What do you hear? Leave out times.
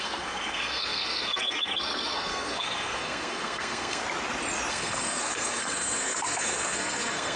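Birds chirping over a steady rushing, stream-like noise, a faint nature ambience that grows slowly louder.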